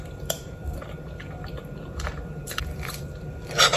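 A person quietly chewing a mouthful of soft tres leches sponge cake, with faint wet mouth clicks and smacks every half second or so.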